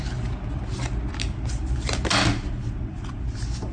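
A deck of oracle cards being shuffled by hand: a few soft rustles and slides of card on card, the loudest a little under two and a half seconds in, over a steady low hum.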